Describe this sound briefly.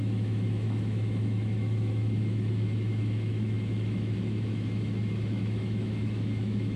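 Steady cabin noise inside a Boeing 777-300ER over the wing, its GE90-115B turbofans at idle while taxiing: a loud low hum under a rushing noise, with a thin steady high whine.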